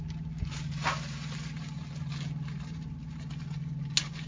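Carrots being placed onto tin foil in a 12-volt portable lunchbox cooker: a few soft handling sounds and one sharp click about four seconds in, over a steady low hum.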